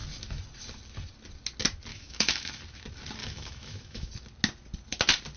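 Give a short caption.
Blocks of chalk crushed and crumbled by hand over a bowl of broken chalk and charcoal powder: irregular crunching with many sharp snaps as pieces break.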